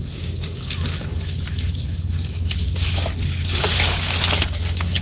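Handling rustle of a paper napkin and coat sleeve close to the microphone, with a few small clicks and a louder rustle about three and a half seconds in, over a low steady hum in a car cabin.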